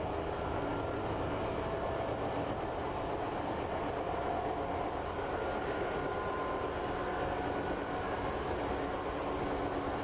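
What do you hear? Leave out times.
Tobu 6050 series electric train running at speed, heard from inside the leading car: a steady rumble of wheels on rail under a motor and gear whine that creeps slowly upward in pitch as the train gathers speed.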